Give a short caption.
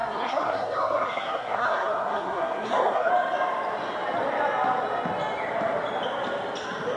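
Spectators and players shouting and calling out throughout during a high school basketball game, with a basketball bouncing on the hardwood gym floor.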